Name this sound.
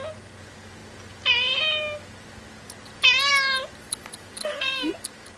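cat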